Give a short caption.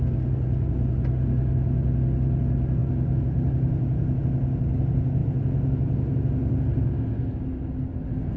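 Diesel truck engine running under way, heard from inside the cab as a steady low drone.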